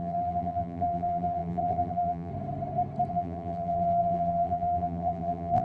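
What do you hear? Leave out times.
Morse code (CW) received on the 160-metre amateur band through a software-defined radio: a single tone of about 700 Hz keyed on and off in rapid dots and dashes, over steady band hiss and a low hum.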